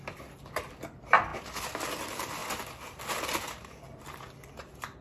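Items being handled in a gift box: packaging rustling, with scattered light clicks and a sharper knock a little over a second in.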